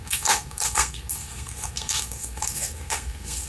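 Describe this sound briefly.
Fingers pressing and folding a thick, glossy slime, which gives off sharp sticky pops and crackles.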